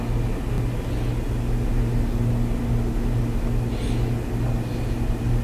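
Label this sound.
hum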